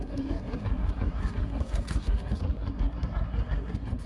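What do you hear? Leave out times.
Tractor engine running steadily, driving a PTO-powered screw cone log splitter, with an even pulsing beat.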